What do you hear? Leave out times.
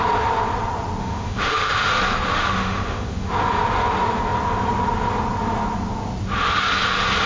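A man breathing slowly and deeply through the mouth, long in-breaths alternating with long out-breaths through pursed lips, a couple of full breaths in all.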